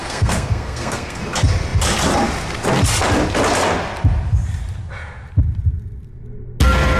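Deep, evenly spaced thumps, about one every 1¼ seconds, like a slow heartbeat pulse in a tense film score, with rushing noise between them. Near the end a loud sudden hit comes in with a held tone after it.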